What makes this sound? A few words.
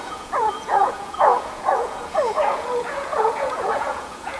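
hounds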